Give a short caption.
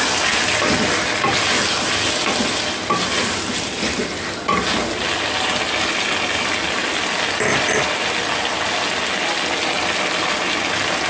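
Chopped vegetables and mutton sizzling in oil in a kadai, stirred with a wooden spatula that knocks against the pan now and then.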